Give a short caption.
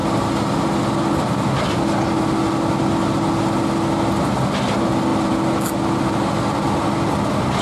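A truck-mounted concrete boom pump runs under load during a concrete pour.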